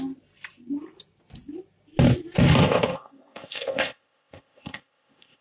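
Scattered small knocks and clicks, with two louder thuds about two seconds in, from things being handled at a stainless steel kitchen sink.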